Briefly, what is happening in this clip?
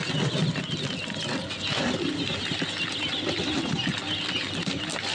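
Scissors snipping the packing tape on a cardboard box, with the cardboard rustling and a few sharp clicks.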